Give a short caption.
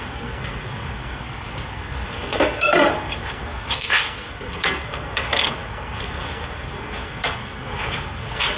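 Scattered metal clinks and clanks of hand tools and suspension hardware being handled during a shock absorber fitting, with several louder knocks spread through.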